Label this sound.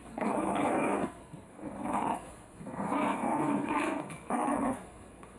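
puppy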